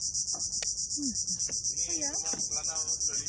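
Insects chirring in a loud, high-pitched, evenly pulsing chorus, about five or six pulses a second.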